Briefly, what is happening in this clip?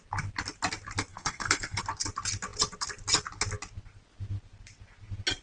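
Wire whisk stirring a thin flour batter in a ceramic bowl.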